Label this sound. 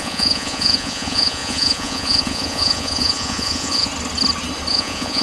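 fountain water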